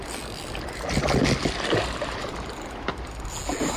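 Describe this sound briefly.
Wind buffeting the microphone over water washing against shore rocks, with the whir of a Daiwa Fuego 3000 LT spinning reel being cranked.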